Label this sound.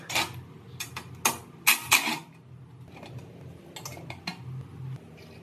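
socket tool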